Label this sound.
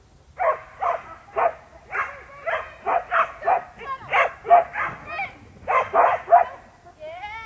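dog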